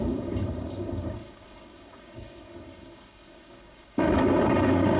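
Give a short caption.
Rain falling in a thunderstorm.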